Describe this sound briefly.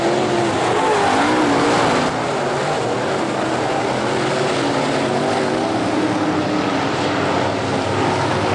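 A pack of dirt late model race cars' V8 engines running at racing speed around a dirt oval, their engine notes rising and falling as the cars accelerate and lift for the turns.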